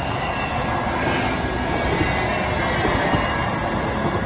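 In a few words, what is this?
light rail train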